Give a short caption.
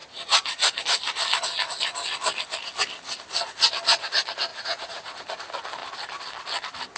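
Wet shaving brush swished quickly over the face, working Proraso shaving-soap lather onto the skin: a long run of fast bristly strokes in spells with short pauses.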